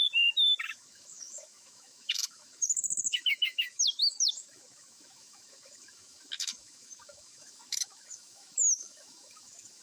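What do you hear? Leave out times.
Brown-chested jungle flycatcher (sikatan rimba dada coklat) singing loudly and openly ('ngeplong').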